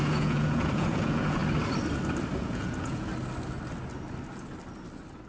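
A heap of coins sliding and jingling as a digger bucket scoops through them, over a steady low machine hum. It starts suddenly and fades out slowly over about six seconds.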